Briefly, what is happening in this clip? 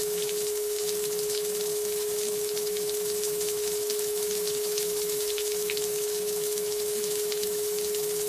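A steady pure sine tone held unchanged throughout, over a light crackling hiss with scattered ticks and a faint pulsing hum underneath: the masking bed of a subliminal-affirmation track.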